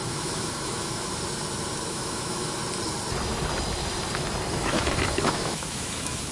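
Steady hiss of a portable gas stove burner heating a pot, with a few sharp clattering knocks about four and a half seconds in.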